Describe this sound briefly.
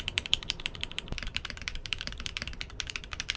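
Fast, continuous typing on a mechanical keyboard.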